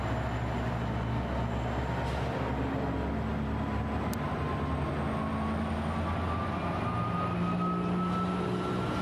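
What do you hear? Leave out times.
Metra diesel locomotive 512 running as it pushes a commuter train slowly along, its engine drone shifting in pitch.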